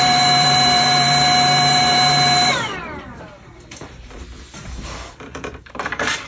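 HumminGuru ultrasonic record cleaner's drying fan whining steadily, then winding down with a falling pitch about two and a half seconds in as the drying cycle ends. After that come soft clunks and rubbing as the vinyl record is handled in the machine's slot.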